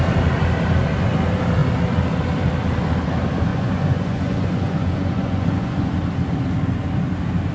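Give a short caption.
Yanmar YH850 combine harvester running in the field while cutting rice, its diesel engine and threshing machinery giving a steady drone. It grows gradually fainter as the machine drives away.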